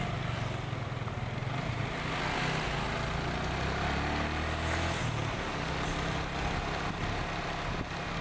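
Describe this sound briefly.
Motor scooter engine running, its pitch rising and falling as the revs change, with other motorcycles' engines mixed in.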